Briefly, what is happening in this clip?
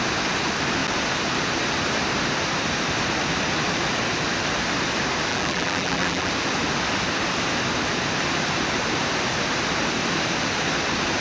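Brooks Falls on the Brooks River: a steady, unbroken rush of water pouring over the falls.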